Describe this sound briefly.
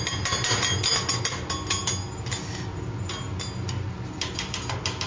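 Two steel spatulas rapidly chopping and tapping fried rice on a hot teppanyaki griddle.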